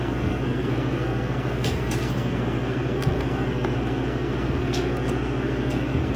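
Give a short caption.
Laser engraver running while it burns a design into a wooden board.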